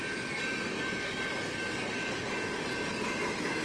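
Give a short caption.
A BNSF coal train's cars roll past with wheels clattering over the rails.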